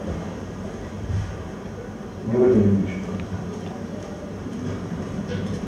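Film soundtrack played through a hall's speakers: a low steady rumble, with a brief voice about three seconds in.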